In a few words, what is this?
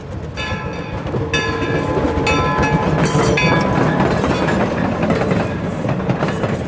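steam train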